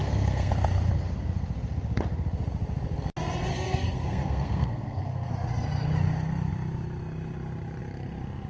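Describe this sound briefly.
Quad bike engines buzzing as they lap a track, their pitch rising and falling with the throttle through corners and straights.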